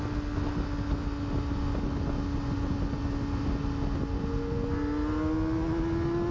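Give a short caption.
A 2011 Kawasaki ZX-10R's inline-four engine running at highway speed under heavy wind rush on the microphone.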